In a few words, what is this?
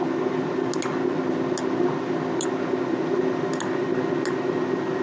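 computer mouse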